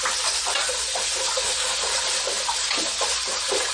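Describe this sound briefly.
Wire whisk beating raw eggs in a stainless steel mixing bowl: a rapid run of clinks and scrapes of wire against metal.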